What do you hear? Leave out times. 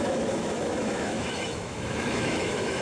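A fast double-decker passenger train rolls past at speed: steel wheels rumbling and clattering on the rails.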